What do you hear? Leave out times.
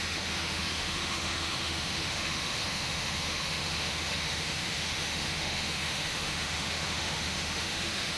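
Band sawmill running with its blade cutting steadily through a dry, weathered log: an even hiss over a low motor hum that holds without a break.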